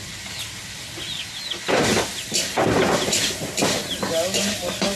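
A metal spatula scraping and knocking in a kadai while vegetables are stir-fried. It starts about two seconds in with a sharp clang, then goes on as repeated scrapes and clatters about twice a second.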